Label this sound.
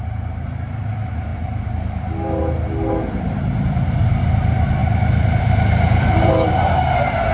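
freight train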